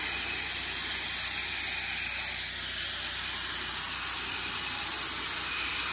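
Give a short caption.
High-pressure water from an X-Jet wand's fan tip spraying onto weathered wooden deck boards, rinsing off house-wash soap: a steady hiss. A steady engine hum runs underneath.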